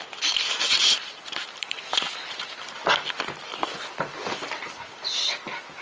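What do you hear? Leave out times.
Husky puppy playing with a tennis ball on carpet: scuffling with scattered sharp clicks and knocks.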